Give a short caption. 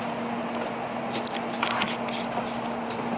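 Steady cabin hum inside a stopped Tokaido Shinkansen car, a constant low tone over an even hiss.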